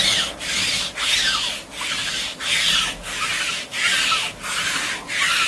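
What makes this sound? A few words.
rubbing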